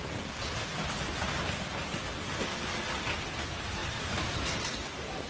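Violent wind gusts driving heavy rain in a storm squall: a loud, steady rushing noise with deep rumble, without let-up.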